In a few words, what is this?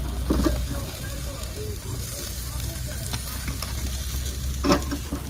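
grill sizzle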